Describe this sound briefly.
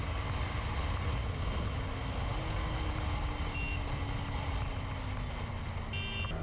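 Motorcycle riding at speed: a loud rush of wind on the microphone over a steady engine note that steps up and down in pitch a few times as the throttle changes.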